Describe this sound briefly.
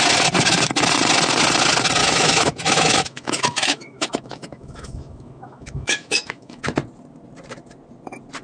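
Hacksaw cutting a metal bicycle tube with quick back-and-forth strokes, in two spells.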